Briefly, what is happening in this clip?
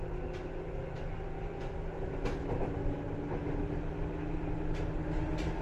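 Seibu 2000 series electric train running, heard from inside the car: motor and gear whine rising slowly in pitch as the train gathers speed, over a steady low rumble. A few sharp clicks from the wheels and track are scattered through it.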